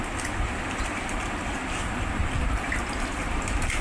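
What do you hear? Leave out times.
Panipuri being eaten: puris dipped into cups of spiced water and bitten, heard as a few small clicks and crunches with faint liquid sounds over a steady background hiss.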